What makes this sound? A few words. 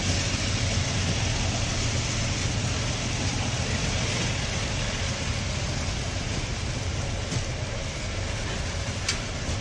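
freight train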